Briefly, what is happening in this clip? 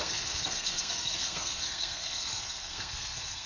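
BR Standard Class 4MT tank steam locomotive passing close by, hissing steam.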